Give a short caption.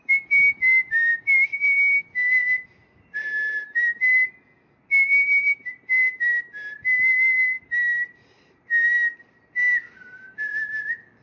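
A person whistling a tune: clear, high notes stepping up and down in short phrases with brief pauses.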